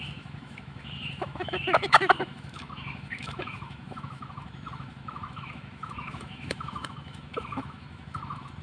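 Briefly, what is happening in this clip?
Chickens feeding.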